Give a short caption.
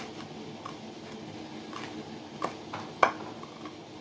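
Kitchen knife slicing chilli peppers on a wooden cutting board.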